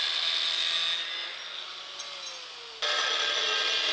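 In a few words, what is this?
angle grinder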